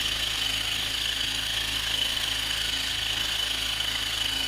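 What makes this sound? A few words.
RC helicopter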